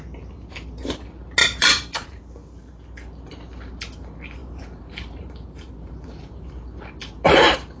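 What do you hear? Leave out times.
Close-up eating sounds: chewing with scattered small clicks, and a metal spoon clinking against a porcelain soup bowl now and then.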